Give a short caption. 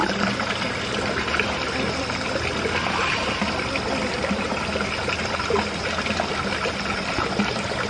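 Flowing water trickling steadily.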